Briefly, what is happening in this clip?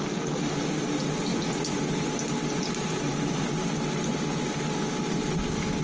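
Onion pakoras deep-frying in hot oil in a kadhai: a steady bubbling sizzle, with small pops and crackles scattered through it.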